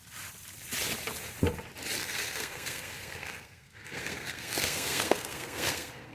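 Plastic bag crinkling and rustling as it is handled, in uneven bursts, with a single sharp knock nearly two seconds in.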